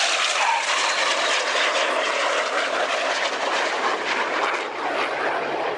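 Loud, steady jet noise of BAE Hawk T1 display jets flying low passes, a rushing sound from their turbofan engines.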